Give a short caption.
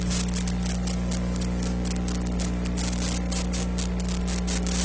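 Steady mains hum with dense crackle and hiss over it, the noise floor of a silent archival film transfer. No sound from the scene itself is heard. The crackle drops out briefly a few times.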